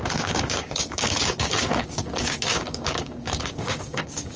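Anti-static plastic bag around a graphics card crinkling and crackling in the hands as it is worked open, with a quick run of irregular sharp clicks and a louder snap right at the start.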